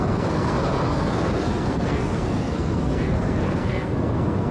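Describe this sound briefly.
Ocean surf breaking and washing up the beach in a steady rush, with wind noise on the microphone.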